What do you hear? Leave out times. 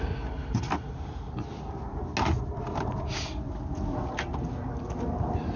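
Scattered knocks and clicks as the loose carpet, hardboard and trim panels in a 1981 Datsun 280ZX's hatch area are handled and shifted, over a low steady rumble.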